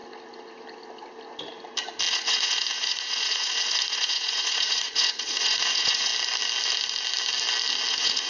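Joemars TR100 EDM tap burner's electrode arcing into a broken tap under a constant flow of flushing water: a loud, steady hissing crackle of sparks and splashing that starts about two seconds in and cuts off abruptly near the end. Before it, only the quieter running of the flushing water.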